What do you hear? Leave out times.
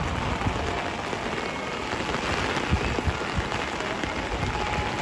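Heavy rain falling steadily on wet paving, a constant hiss.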